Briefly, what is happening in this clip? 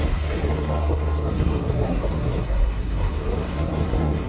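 Wind buffeting the microphone of a camera moving down a groomed ski slope, a heavy low rumble over the hiss of the ride sliding across the snow.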